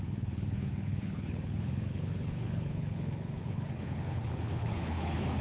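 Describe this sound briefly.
Kubota ZL1-315 tractor's four-cylinder diesel engine idling steadily.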